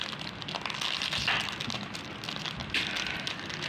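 Plastic biscuit packet crinkling and crackling as hands tear it open, with louder crackles about one and a half seconds in and again near three seconds.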